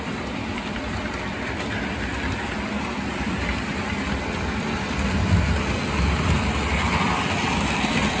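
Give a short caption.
HO-scale model trains running on the layout's track, a Life-Like ATSF Dockside 0-4-0 steam engine with boxcars and a CSX diesel freight: a steady rolling noise of small wheels on the rails, with a few faint clicks.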